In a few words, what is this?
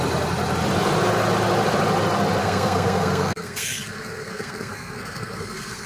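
diesel engine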